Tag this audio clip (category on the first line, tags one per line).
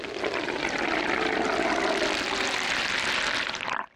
Sound effects > Objects / House appliances
FR-AV2
tap
Tascam